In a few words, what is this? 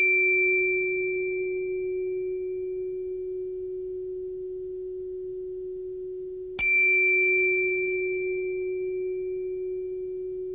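metal tone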